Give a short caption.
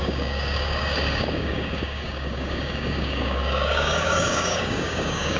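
Caterpillar Challenger MT865C tracked tractor's six-cylinder diesel running steadily under load while pulling a reversible plough.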